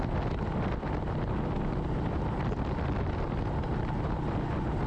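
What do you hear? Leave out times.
Royal Enfield Meteor 350's single-cylinder engine running steadily at road speed, with wind rushing over the microphone.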